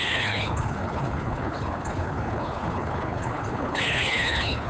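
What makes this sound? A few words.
squirrel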